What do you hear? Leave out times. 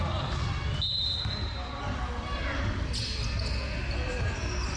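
Basketball game sounds in a gym, echoing in the large hall: a ball bouncing on the hardwood court, short high sneaker squeaks and players and spectators talking.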